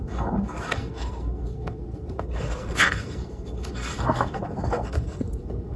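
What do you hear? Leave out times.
Paper pages of a bound manual being turned by hand: soft rustling and sliding of paper.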